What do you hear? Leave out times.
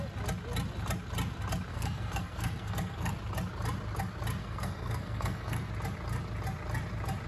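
MAN D0826 inline-six diesel engine running on a workshop stand on its first start after a full overhaul.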